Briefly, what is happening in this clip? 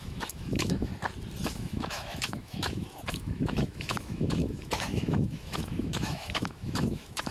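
Handling noise on a phone microphone pressed against a shirt as the wearer moves: cloth rubbing and a dense run of small knocks, with louder low muffled thuds here and there.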